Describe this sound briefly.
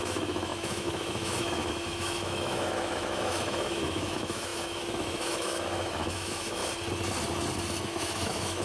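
Electric hand mixer running steadily at high speed, its beaters creaming butter in a metal bowl: a steady motor whine with the beaters clattering against the bowl. This is the stage of beating the butter until it turns fluffy and pale.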